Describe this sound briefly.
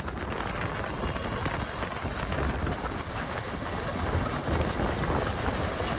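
Crawler bulldozer's diesel engine working under load as the machine pushes dirt with its blade, with the steel tracks clattering.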